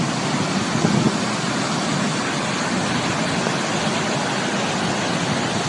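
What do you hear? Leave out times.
Floodwater pouring over a dam's overflow wall and churning in the river below: a loud, steady rush of water.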